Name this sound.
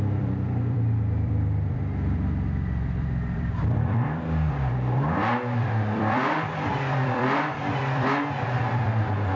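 car engine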